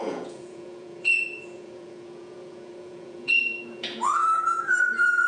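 African grey parrot calling: a short harsh warble at the start, two sharp clicks about one and a half and three and a half seconds in, then a whistle that rises and holds for about a second and a half. A steady low hum runs underneath.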